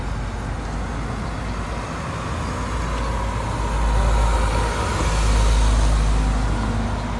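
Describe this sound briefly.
A Mini hatchback drives past.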